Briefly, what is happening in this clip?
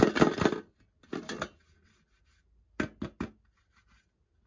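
Hands working at the lid of a metal Celebrations chocolate tin to open it: bursts of rapid crackling, scraping and tapping on the tin.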